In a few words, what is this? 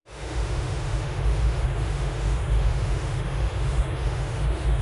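static noise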